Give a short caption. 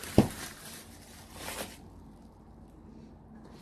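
Handling noises.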